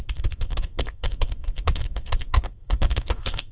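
Rapid typing on a keyboard, a fast, uneven run of sharp clicks over a low steady hum.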